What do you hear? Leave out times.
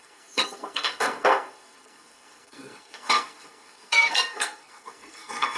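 Metal kitchenware clinking and knocking on a stovetop as pans and utensils are handled, in irregular clusters.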